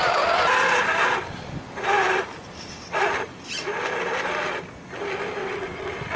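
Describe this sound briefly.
Tamiya CC01 radio-controlled crawler's electric motor and gearbox whining, the pitch wavering with the throttle.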